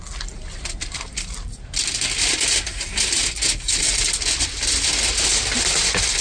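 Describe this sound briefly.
Hands smearing and rubbing a wet spice paste into a raw leg of meat, the meat shifting against a metal bowl.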